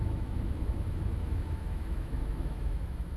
Zhonghe St., Shulin Dist., New Taipei City - Small alley
Small alley, Near rail station, Traffic Sound, Traveling by train
Sony PCM D50+ Soundman OKM II